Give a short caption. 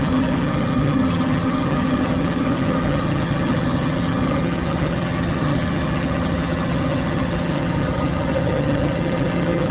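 Caterpillar 335 Next Gen excavator's diesel engine running steadily.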